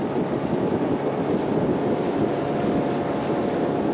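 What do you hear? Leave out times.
Small boat under way on its 20-horsepower outboard.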